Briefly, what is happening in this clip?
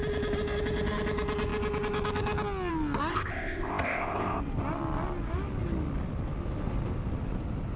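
BMW R1200 GS Adventure boxer-twin engine running at highway speed under heavy wind rush, its note rising and falling as the throttle is opened and eased.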